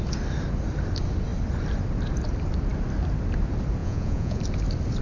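Wind rumbling on the microphone, with faint ticks and soft scratchy sounds every half-second or so as a baitcasting reel winds in line fouled with a thick clump of pond grass.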